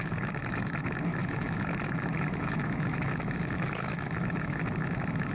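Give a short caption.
Steady rushing noise of a bicycle being ridden: wind on the action camera's microphone mixed with the rolling rumble of tyres on the road, even throughout with no letup.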